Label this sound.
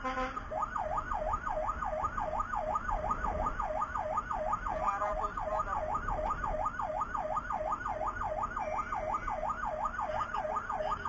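siren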